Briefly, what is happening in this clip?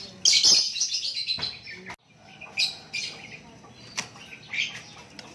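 Young Javan myna calling over and over.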